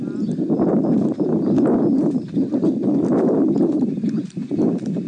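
A jump rope slapping the ground in a repeated rhythm as it is turned and jumped, over loud, steady low noise.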